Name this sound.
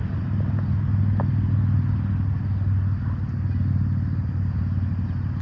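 vehicle engine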